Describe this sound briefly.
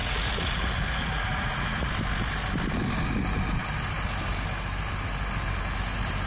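Diesel farm tractor engines running steadily under load.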